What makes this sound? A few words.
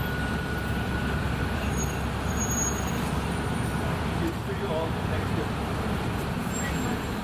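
traffic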